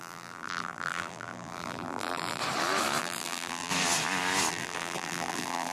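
Motocross dirt bike engine revving on the track, its pitch rising and falling with the throttle. It is fainter at first and grows louder from about two seconds in.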